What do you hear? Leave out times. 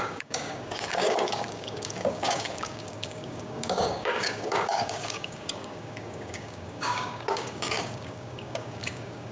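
Stainless steel ladle stirring thick bean gravy in a pressure cooker and scooping it out.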